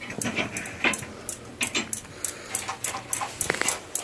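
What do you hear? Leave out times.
King of Fans cane ceiling fan running on the floor, a faint steady low hum from the motor.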